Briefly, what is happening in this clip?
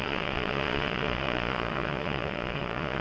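Yamaha MT-07's parallel-twin engine through an aftermarket Jeskap GP Carbon exhaust, running steadily at highway speed under a constant rush of wind.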